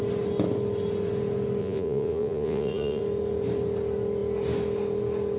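Steady hum of an LCD separator machine's vacuum pump running, with one brief click about half a second in.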